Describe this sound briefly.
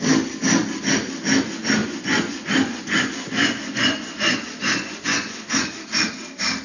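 Japanese double-edged (ryoba) pull saw rip-cutting a board clamped upright in a vise, using its rip teeth.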